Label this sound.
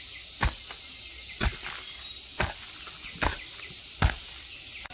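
chopping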